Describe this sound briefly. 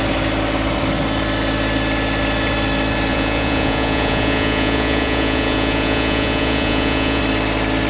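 John Deere 1026R compact tractor's three-cylinder diesel engine idling steadily.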